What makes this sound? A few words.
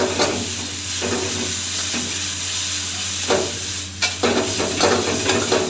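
wok stir-frying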